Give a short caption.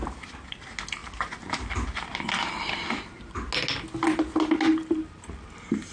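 Close-up eating sounds: chewing, lip smacks and finger licking as yam fufu and egusi soup are eaten by hand, with scattered short clicks.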